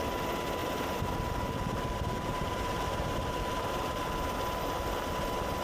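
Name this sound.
helicopter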